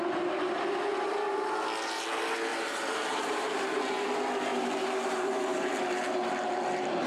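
A field of super trucks racing on a short oval, several engines sounding together at speed, their pitches drifting slowly up and down as the pack goes through the turn.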